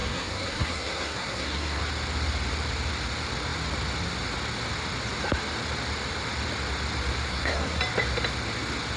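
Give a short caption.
Scattered small metallic clicks and clinks of a jackhammer chisel bit being handled.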